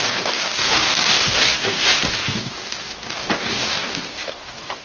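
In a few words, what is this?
plastic bag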